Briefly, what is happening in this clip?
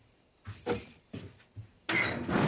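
A run of knocks, thuds and bangs, like a door and things being knocked about.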